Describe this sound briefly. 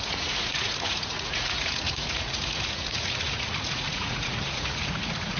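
Water of a park fountain splashing steadily into its stone basin, an even hiss without breaks, with a low rumble underneath.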